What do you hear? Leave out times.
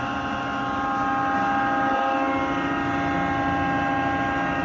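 Takisawa TC-20 CNC turning center powered up and running: a steady machine hum and whine made of several held tones.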